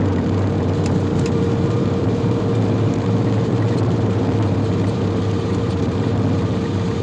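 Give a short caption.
Cabin noise of an Embraer E175 on the ground after landing: the steady drone of its General Electric CF34 turbofans at low power, with a held whine over a low rumble.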